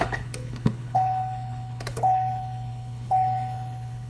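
Car warning chime ringing about once a second: four single-tone dings, each sustained and fading into the next, sounding while the C6 Corvette sits with its ignition in accessory mode to prime the fuel system. A steady low hum runs underneath.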